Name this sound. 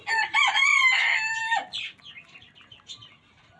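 chicken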